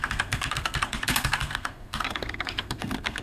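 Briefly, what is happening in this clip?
Typing on a SteelSeries Apex M800 mechanical keyboard with linear, non-clicky QS1 switches.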